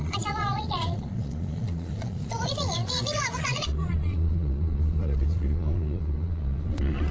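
Car cabin hum of a small car on the move, with voices over it; about three and a half seconds in, the voices stop and a much louder, deep road rumble of the car driving takes over.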